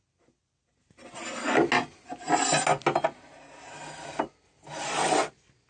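Rubbing and scraping against a wooden surface in several irregular bursts, starting about a second in, with a short break before a last burst near the end.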